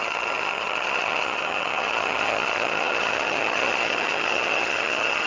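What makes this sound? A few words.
aircraft engine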